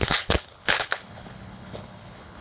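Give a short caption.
Crackling, spitting bursts of electrical arcing where a galvanized steel strip touches the terminals of a homemade high-current transformer, an arc-welder transformer rewound with railway cable for thousands of amps.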